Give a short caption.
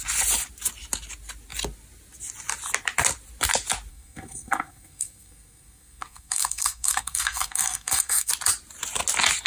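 Yu-Gi-Oh booster packs' foil wrappers being torn open, in three stretches of crisp crinkly tearing. Between them come light clicks and rustles of the cards being handled.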